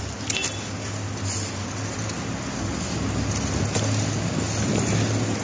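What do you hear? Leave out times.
Road traffic noise.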